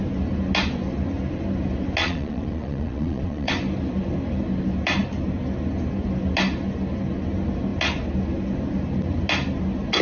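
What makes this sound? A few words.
metronome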